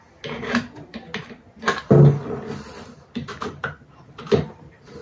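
Metal parts of a homemade pipe-built .22 pistol being handled and set down on a workbench: a series of short knocks and clatters, the loudest about two seconds in.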